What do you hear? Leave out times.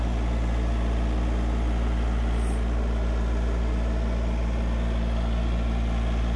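Compact diesel tractor engine idling steadily.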